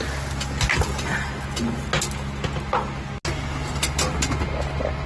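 A few scattered sharp clicks and light knocks over a low steady hum, at a wood stove where an enamelled cast-iron Dutch oven of stew is being filled and lidded.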